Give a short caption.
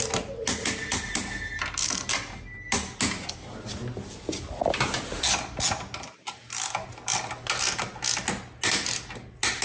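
Socket ratchet wrench clicking in quick runs of strokes, with short pauses between runs, as bolts on a motorcycle's front fork leg and wheel are tightened.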